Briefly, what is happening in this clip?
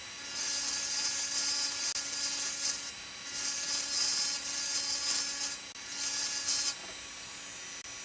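Engraving drill with a small bur grinding into an optical crystal glass block, a steady high-speed whine with a gritty hiss on top.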